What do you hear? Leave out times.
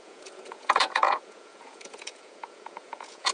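Small metal parts clicking and knocking as a slide cover is fitted to a mini lathe's slide and tightened with a small spanner.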